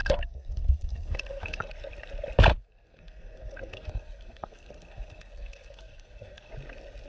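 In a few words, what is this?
water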